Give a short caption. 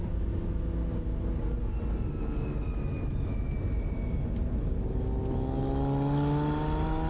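Ferrari Testarossa's flat-12 engine heard from inside the cabin while driving, over steady road noise.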